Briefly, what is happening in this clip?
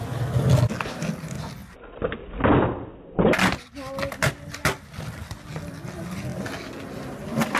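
Skateboard wheels rolling on rough concrete, with many sharp clacks of the tail popping and the board landing during flatground and flatbar tricks.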